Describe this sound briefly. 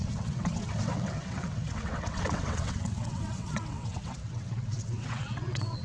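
Water splashing and sloshing as a group of long-tailed macaques swim through a weedy pond, with scattered small splashes and clicks. A steady low hum runs underneath throughout.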